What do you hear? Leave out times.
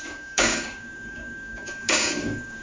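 A dozen or so sharp knocks and clicks as an electric hand mixer and bowl are handled.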